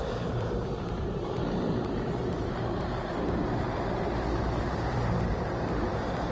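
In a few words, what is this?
propeller plane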